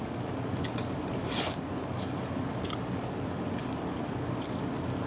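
Close-up eating sounds of a mouthful of creamy carbonara spaghetti: chewing with wet mouth clicks and a short slurp of noodles about one and a half seconds in, over a steady low background hum.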